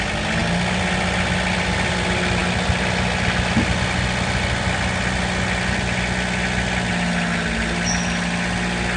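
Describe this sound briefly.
Kubota KX101 mini excavator's diesel engine running steadily near idle.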